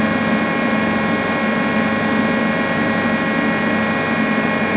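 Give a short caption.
FICEP CNC beam line running with a steady hum and several steady whining tones.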